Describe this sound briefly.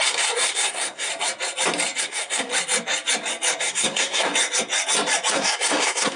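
Hacksaw blade cutting through a stopper on a scooter's stand bracket.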